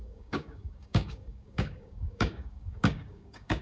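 Goalkeeper-gloved hands slapping a football as it is passed quickly from hand to hand around the legs. There are eight sharp slaps at an even beat, about three every two seconds.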